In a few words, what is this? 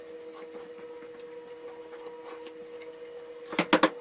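bar clamp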